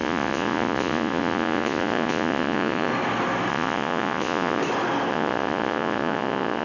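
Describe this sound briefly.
TransPennine Express Class 185 diesel multiple unit moving along the platform, its underfloor diesel engines giving a loud steady drone.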